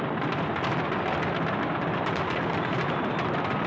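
Dense fireworks barrage from barge-launched shells: many bursts at once, a continuous din of overlapping bangs and crackling with no let-up.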